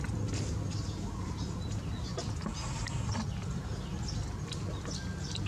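Outdoor background ambience: a steady low hum with scattered small clicks and a few faint, brief bird-like calls.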